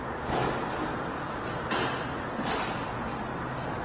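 A window latch and frame being worked open: three short knocks and clunks over a steady low hum of room noise.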